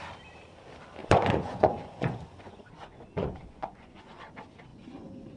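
Wooden boards scraping, then knocking together in several sharp knocks as lengths of lumber are laid against a wooden frame. The loudest knock comes about a second in.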